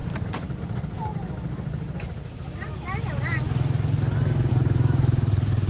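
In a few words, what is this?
motorbike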